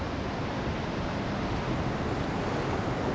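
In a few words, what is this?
rapids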